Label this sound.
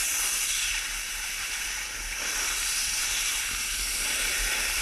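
snow sliding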